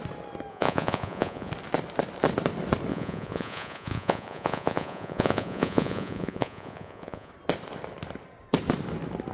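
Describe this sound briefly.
Consumer fireworks firing in rapid volleys.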